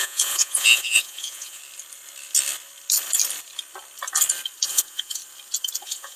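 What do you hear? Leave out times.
Scattered light clicks and rustles as a homemade plastic-bottle vacuum cleaner is moved over a hard floor, with small paper scraps ticking against the plastic as they are picked up.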